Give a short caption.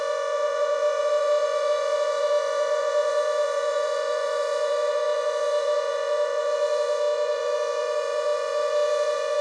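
Broadmoor Hospital's escape-warning siren sounding its test, holding one steady, unchanging pitch.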